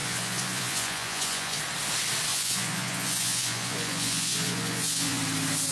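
Heavy rain falling in a steady hiss, with a low steady hum underneath. From about halfway through, louder swishes come roughly once a second.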